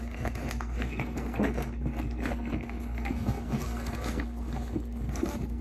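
Hands rummaging through small items while searching for a pin: irregular rustling and crinkling with light clicks and knocks, over a steady low hum.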